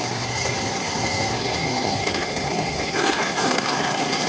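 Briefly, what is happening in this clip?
Bench drill press running, its bit cutting a hole through the steel backing plate of a used disc-brake pad.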